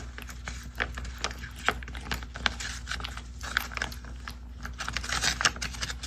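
A cat eating wet food from a ceramic bowl: quick, moist chewing clicks, several a second, coming thickest about five seconds in.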